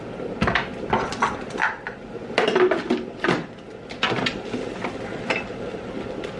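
Spatula scraping and knocking against the Thermomix TM31's stainless steel mixing bowl, then the lid being set back on: a string of irregular clicks and clatters, loudest about two to three seconds in.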